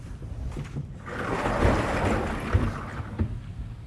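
Chalkboard eraser rubbed across a blackboard: one rubbing wipe that starts about a second in and lasts about two seconds.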